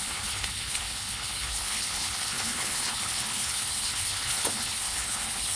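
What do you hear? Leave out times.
Tomato slices and long thin kıl peppers sizzling in a frying pan.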